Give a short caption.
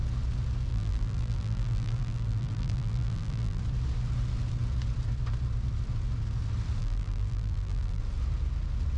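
Steady low rumble of a car driving on a wet road, heard inside the cabin, with heavy rain hitting the windshield and the wipers sweeping across it.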